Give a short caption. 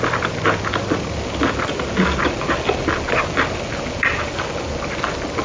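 A person chewing a mouthful of vegetable stir fry close to the microphone: a run of soft, wet mouth clicks and smacks.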